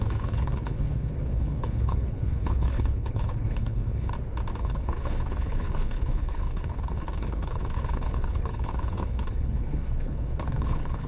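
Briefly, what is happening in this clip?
Cab noise of a Scania Fencer f1 single-deck bus on the move: a steady low engine and drivetrain rumble with road noise, its pitch rising a few times as the bus picks up speed. Frequent irregular clicks and rattles run over the top.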